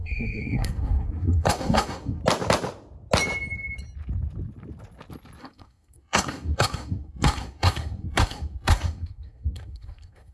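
A shot timer's start beep about half a second in, then Sig Sauer P320 X-Five pistol shots fired in quick pairs: five shots, a pause of nearly three seconds, then six more.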